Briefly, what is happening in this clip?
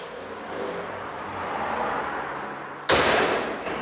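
Metal clatter and knocks as a bicycle is wheeled in and handled.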